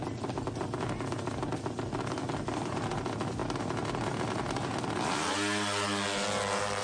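Two-stroke drag motorcycles held at high revs on the start line, a dense crackling exhaust note, then launching about five seconds in, the engine pitch climbing as they accelerate away.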